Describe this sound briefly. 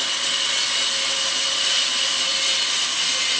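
Sawmill band saw running steadily as it rips a long slab of banyan wood, with a constant high whine over the cutting noise.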